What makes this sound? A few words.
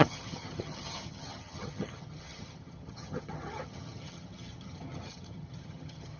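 zipper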